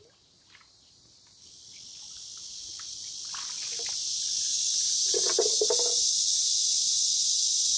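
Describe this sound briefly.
Outdoor ambience.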